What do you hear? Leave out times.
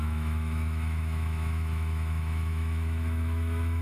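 Yamaha YZF-R1's inline-four engine running hard in sixth gear at very high speed, with a steady rush of wind.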